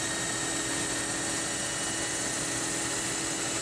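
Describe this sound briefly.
Industrial grinding machine running steadily as its wheel grinds a metal bar fed past on roller guides: a constant hum under a strong, even high hiss.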